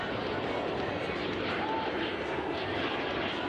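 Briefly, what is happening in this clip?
USAF F-16 Fighting Falcon's General Electric F110 turbofan roaring through a display pass.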